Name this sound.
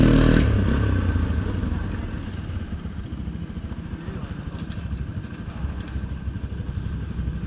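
motorcycle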